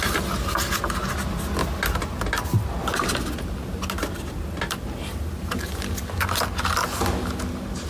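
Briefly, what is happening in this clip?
Irregular light clicks and scratchy rustles of hands handling small objects.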